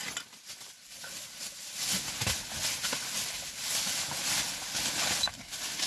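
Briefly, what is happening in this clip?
Plastic bags, paper and cardboard rustling and crinkling as gloved hands dig through rubbish, with small knocks of objects being moved, in irregular spells broken by brief pauses.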